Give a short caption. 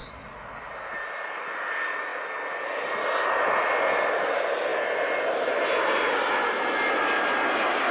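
Airbus A319 jet airliner on landing approach passing low overhead.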